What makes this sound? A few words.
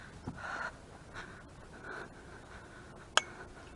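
breathing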